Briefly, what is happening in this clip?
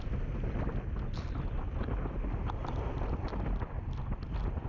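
Heavy wind buffeting the camera microphone over the rush of water under a Starboard Isonic slalom windsurf board planing at speed across chop, with frequent short splashes and slaps of spray throughout.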